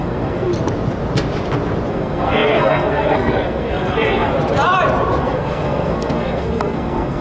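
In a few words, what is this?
players shouting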